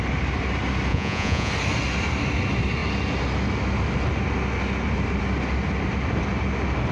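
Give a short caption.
Bajaj Compact 4S auto-rickshaw's four-stroke single-cylinder engine running steadily at cruising speed, heard from inside the open cabin with road and wind noise.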